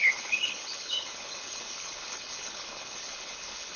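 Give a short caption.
Waterfall rushing steadily.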